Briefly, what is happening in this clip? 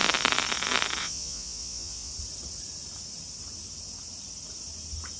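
Cicadas chirping in a steady, high-pitched chorus that slowly gets quieter.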